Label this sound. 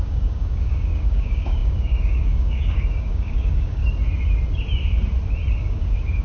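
background noise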